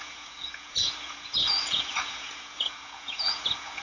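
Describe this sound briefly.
Birds chirping, many short tweets and calls in quick succession, over a faint steady low hum.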